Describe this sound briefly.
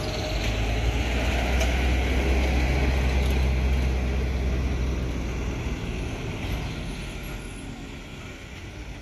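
Diesel light cargo trucks driving past close by.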